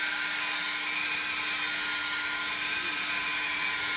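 Leaf blower running steadily at full speed, then winding down and cutting off near the end.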